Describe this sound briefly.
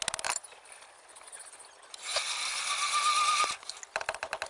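Hand tools working a hot steel blade: rapid runs of light metal-on-metal taps.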